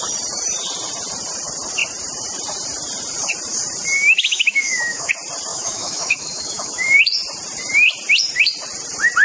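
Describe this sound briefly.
White-rumped shama (murai batu) singing bouts of quick rising and falling notes.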